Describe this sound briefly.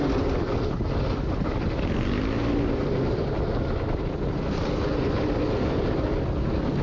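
Electric dirt bike ridden along a dirt woodland trail: a steady rush of wind and tyre noise, with the motor's whine gliding up and down as the bike speeds up and slows.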